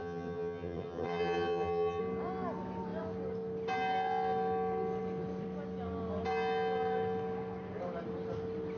Soundscapes > Urban
Rostrenen bells market day
ambience, bells, Britany, church, field-recording, France, Market, Rostrenen, village